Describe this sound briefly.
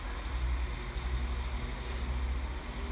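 A Northern CAF Civity multiple unit runs slowly past.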